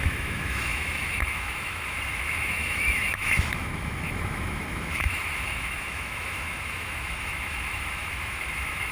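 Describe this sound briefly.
Steady wind rushing over a skydiver's camera during a descent under an open parachute, a hiss with a bright band in the upper mids.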